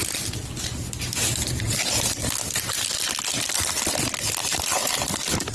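Foil trading-card pack wrapper crinkling and tearing as it is opened by hand, a dense run of crackles with a short lull between about a half and one and a half seconds in.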